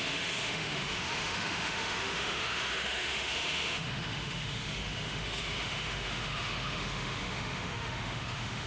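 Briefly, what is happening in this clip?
Close road traffic: motorcycles, a bus and cars passing.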